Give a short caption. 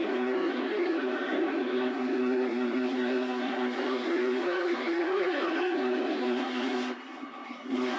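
Whistle of Union Pacific Big Boy steam locomotive 4014, blowing long, loud blasts of a held chord.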